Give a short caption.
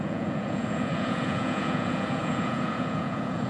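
John Deere S780 combine harvesting wheat and unloading on the go, running alongside a John Deere 9570RX track tractor pulling the grain cart: a steady drone of diesel engines and threshing machinery.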